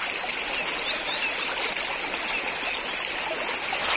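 River water rushing steadily over a rocky stretch, with a few faint bird chirps and one brief click about two seconds in.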